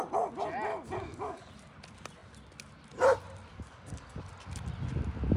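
A small dog barking: a sharp bark, then a quick run of high yips that waver up and down in pitch, and another single bark a little over two and a half seconds in. A low rumble builds toward the end.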